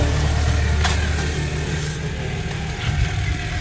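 Nissan NV350 van's diesel engine idling through an open-pipe exhaust: a low, steady rumble that grows fainter. A short click about a second in.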